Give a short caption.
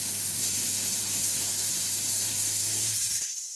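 Scratch-built two-cylinder miniature steam engine for a G-scale Climax locomotive, running fast on test: a steady buzzing hum over a constant hiss.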